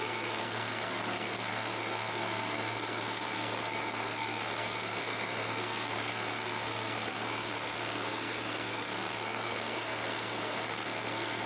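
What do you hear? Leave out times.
Home-movie film projector running: a steady mechanical whir with a low hum and a thin steady tone above it.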